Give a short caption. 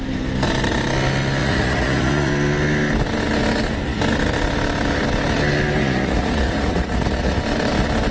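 Racing-tuned two-stroke Vespa scooter engine under way, its pitch climbing and dropping several times as it is revved through the gears and eased off.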